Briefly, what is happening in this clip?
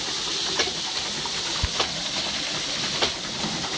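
Small water wheel driven by a jet of water from a pipe: a steady rush and spatter of spraying water.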